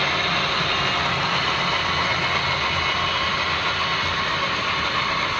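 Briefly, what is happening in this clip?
Model train running along the track: the locomotives' motors and gears whir with a mechanical rattle.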